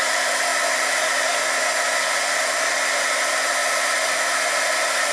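Electric heat gun running steadily, a constant rush of hot air, used to warm a metal wax-working stylus.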